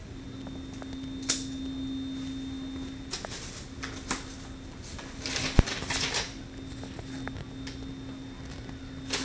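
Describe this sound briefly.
Hands opening a cardboard box.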